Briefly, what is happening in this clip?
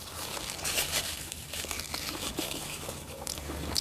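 Close-up eating sounds of people chewing, biting and slurping saucy braised chicken legs, with scattered sharp clicks.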